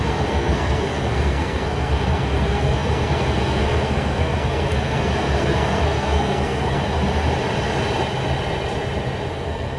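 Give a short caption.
Bombardier Traxx class 186 electric locomotive pulling out of an underground station.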